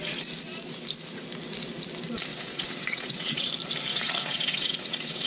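Egg-coated banana pieces sizzling and crackling in hot oil with soy sauce and sriracha in a skillet, while a fork pushes them around the pan.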